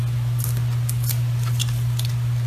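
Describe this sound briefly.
A few faint, light clicks and ticks of paper handling as foam adhesive dimensionals are peeled from their sheet and pressed onto the back of a small cardstock circle, over a steady low hum.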